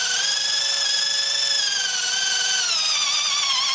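Titanium T12 12 V cordless drill/driver running in high gear (speed 2) with a spade bit in wood: a steady motor whine that sags in pitch over the last second as the motor bogs down under the load, too weak to drive the bit at this speed.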